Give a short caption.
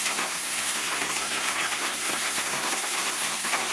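Heavy rain falling steadily, a dense, even hiss of countless drops that keeps up without a break.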